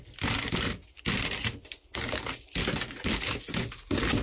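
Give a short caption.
Plastic toy guns clattering and knocking against each other and the cardboard box as a hand rummages through the pile: a fast, irregular run of knocks and rattles.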